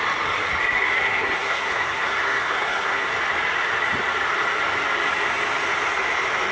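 Model trains running on the layout: a steady whir of small locomotive motors and metal wheels rolling on the track, with a faint steady high whine.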